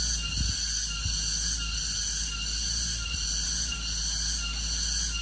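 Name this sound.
insects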